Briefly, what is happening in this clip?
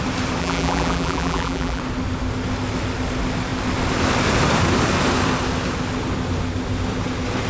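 Ocean waves washing ashore.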